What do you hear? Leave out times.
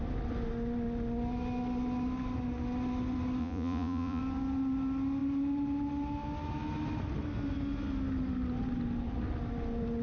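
Legend car's Yamaha four-cylinder motorcycle engine at racing speed, heard from inside the cockpit. Its pitch climbs slowly.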